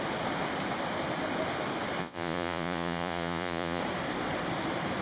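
Steady rush of whitewater from a river wave and rapid, with a brief break about two seconds in.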